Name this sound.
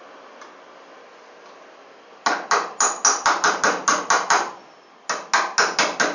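tool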